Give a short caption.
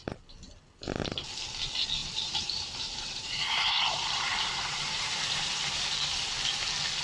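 Turtle doves frying in foaming melted butter in a frying pan: a steady sizzle.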